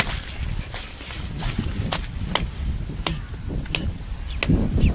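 A sharp click near the start, then four more about two-thirds of a second apart from about halfway, over a steady low rumble.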